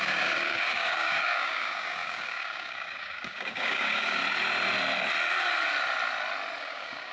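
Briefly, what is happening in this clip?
Corded electric saw cutting through dry date palm frond bases.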